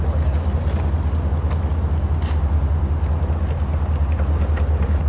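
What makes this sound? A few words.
fire engine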